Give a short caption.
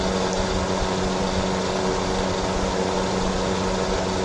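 Ningbo Singfun electric space heater running: its fan motor gives a steady whir of moving air with a low, constant hum.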